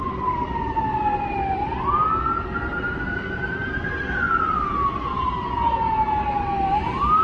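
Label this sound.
siren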